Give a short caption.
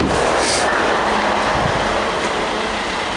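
Handling noise around a car's boot and doors.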